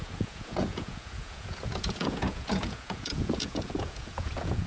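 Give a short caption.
Handling noise on a plastic sit-on-top kayak (Vibe Shearwater 125): irregular knocks and clunks as the landing net and gear are set down on the hull. Wind rumbles on the microphone underneath.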